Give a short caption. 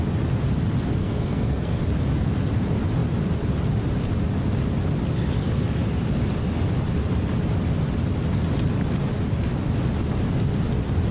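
Steady rain-and-thunderstorm ambience used as a masking track: a deep, even rumble with a hiss of rain above it, unchanging in level.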